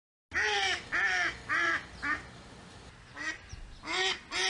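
Duck quacking: four quacks in quick succession starting about half a second in, then after a pause of about a second three more.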